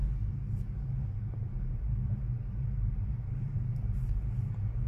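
Steady low rumble and hum inside a Firstbahn gondola cabin as it travels along the cable.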